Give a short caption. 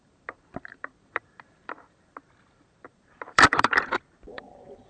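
Underwater sound of a diver in an IDA-59M breathing apparatus.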